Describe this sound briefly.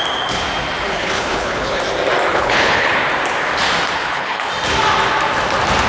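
Table tennis balls ticking on tables and bats, many short irregular clicks from several games at once, over a steady background of voices in a large sports hall.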